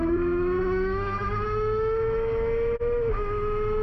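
Yamaha R6 inline-four sport bike engine at high revs under acceleration, its whine climbing steadily in pitch. About three seconds in there is a brief break and the pitch dips, as on an upshift, then it climbs again.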